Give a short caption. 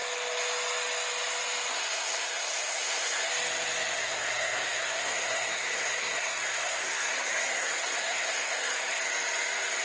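Electric drill clamped in a drill stand and driving a homemade sanding drum, its motor running steadily with a constant whine and hiss.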